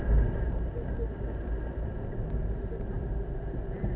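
Car driving on a paved road, heard from inside the cabin: steady low rumble of road and engine noise, with a sharp click near the end.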